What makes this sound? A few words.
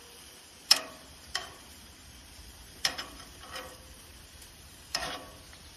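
tongs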